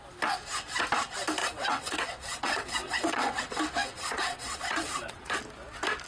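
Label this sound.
wood carving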